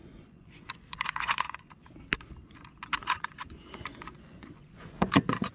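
Plastic clicks and short rattles of a fish lip grip and a hand-held fish scale being handled and hooked together, with a louder knock about five seconds in.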